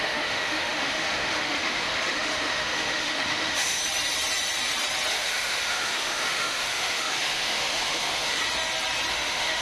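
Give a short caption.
Band sawmill blade cutting lengthwise through dry mahogany.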